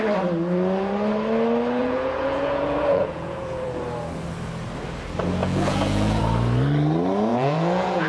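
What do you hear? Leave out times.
BMW performance car engines revving hard and accelerating.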